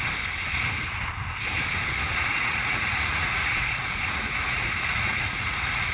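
Wind blowing on the board-mounted camera's microphone, mixed with water rushing and spraying under a windsurf board sailing fast over choppy sea; a steady rush of noise.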